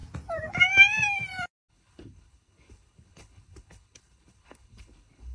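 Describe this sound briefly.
A cat meowing: one long wavering call.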